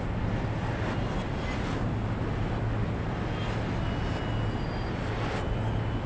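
Steady assembly-plant machinery noise: an even rush from the body-line conveyors and plant equipment with a constant low hum, and a few faint short high tones now and then.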